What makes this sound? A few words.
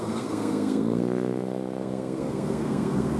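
truck engine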